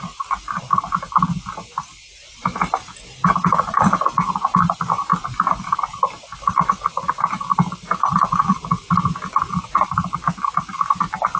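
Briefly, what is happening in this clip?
Choppy, garbled audio from an internet call breaking up into rapid stutters and dropouts, the sign of a failing connection.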